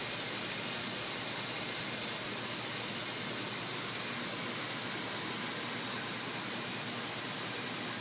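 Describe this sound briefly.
Komo CNC router running, its spindle routing a moulded profile along the edge of a curved wooden headboard piece. It gives a steady, loud hiss throughout, strongest in the high range.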